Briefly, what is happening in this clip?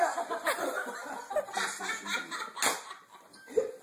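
People laughing and exclaiming.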